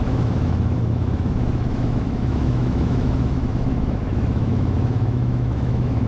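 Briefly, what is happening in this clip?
Motorcycle engine running steadily under way inside a road tunnel, its exhaust drone booming off the tunnel walls.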